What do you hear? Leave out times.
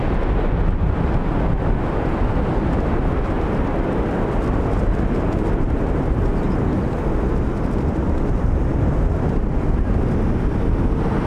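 Twin turbofan engines of a Blue Angels F/A-18 Hornet running at takeoff power, a loud, steady jet noise that carries on as the jet leaves.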